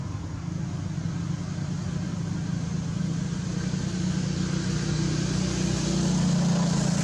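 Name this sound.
vehicle engine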